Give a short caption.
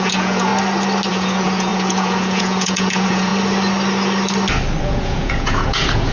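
Scattered sharp clicks and snaps of a portable external hard drive's aluminium-and-plastic casing being pried apart with a metal pry tool and a screwdriver.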